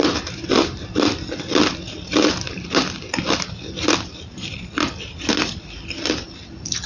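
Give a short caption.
Powdery refrozen ice crunching as a metal spoon scrapes and breaks through it in a glass bowl, with chewing of mouthfuls of ice.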